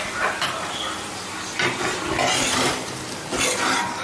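Flat metal spatula stirring and scraping a potato and green pea samosa filling around a kadhai, with irregular clinks and scrapes of metal against the pan.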